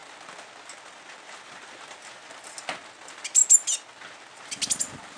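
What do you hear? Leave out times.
Young blue tit chirping.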